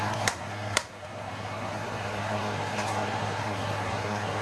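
Roux cooking in a stainless steel pan on an electric stove: a steady hum with a soft, even hiss. Two sharp clicks come about half a second apart in the first second.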